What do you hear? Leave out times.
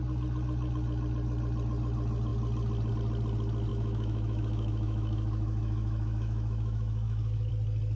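Dodge Charger's HEMI V8 exhaust idling steadily just after a cold start.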